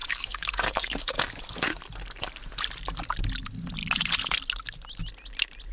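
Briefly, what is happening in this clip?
Hands sloshing and splashing through shallow muddy water and wet mud, a continual run of irregular wet splashes and squelches as the mud is groped through by hand.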